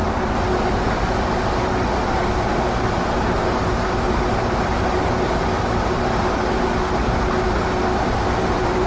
W Cache La Poudre St, Colorado Springs, CO, USA - El Pomar Drone #2
Resonating metal L-beams under a water heater of sorts.
26 April 2018, ~14:00